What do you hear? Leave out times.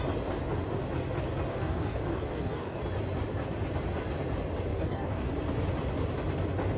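Freight train cars rolling past, a steady rumble of steel wheels on the rails.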